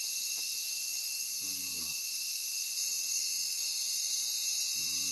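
Steady insect chorus of crickets, a continuous high, even shrilling. A faint low call of about half a second recurs twice, roughly three seconds apart.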